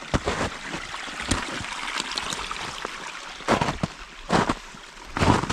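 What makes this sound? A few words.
stream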